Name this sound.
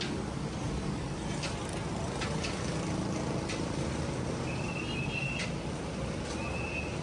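traffic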